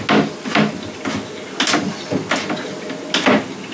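Sharp, irregular clicks and knocks from a white wooden handrail being fitted to a bunk bed's step unit while its screws are started.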